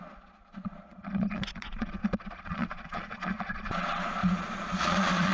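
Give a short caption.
Sea water splashing and slapping against a board as a prone paddler strokes out through the shore break.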